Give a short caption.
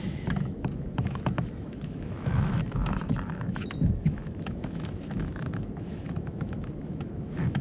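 Low wind rumble on the microphone over the kayak, with scattered knocks and clicks of fishing rod and gear being handled against the plastic hull.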